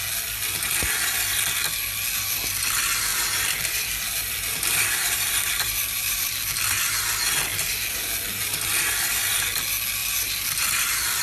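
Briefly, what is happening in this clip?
N-gauge model bus driven by a small motorised power unit, circling a tight loop of model track: the tiny motor and gearing whirr and the wheels hiss on the rails, with a regular swell and fade as it rounds the loop and a few light clicks.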